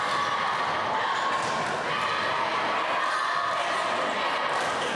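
Basketball dribbled on a hardwood gym floor, its bounces thudding over steady crowd noise in a large gymnasium.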